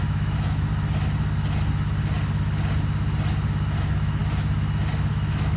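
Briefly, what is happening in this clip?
Tractor engine running steadily under power, driving an old Belsaw circular sawmill through its PTO, with the big blade spinning free and not cutting.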